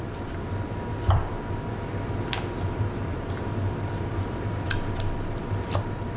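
Gloved hand working raw chicken through flour, beaten egg and panko in glass bowls: soft squishing with about four light knocks against the glass. A steady low hum with a faint high tone sits underneath.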